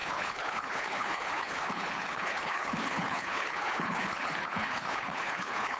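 Audience applause: dense, steady clapping from a large crowd.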